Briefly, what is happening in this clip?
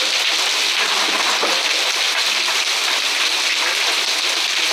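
Heavy rain falling steadily on a wet street: a dense, even hiss with many close drops ticking through it.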